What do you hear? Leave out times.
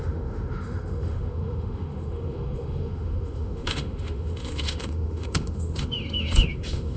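Wild birds chirping and calling, scattered short notes over a steady low background rumble.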